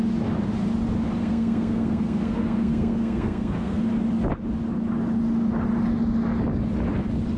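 Boat's outboard motor running steadily at low speed, with wind buffeting the microphone. The sound briefly drops out just under four and a half seconds in.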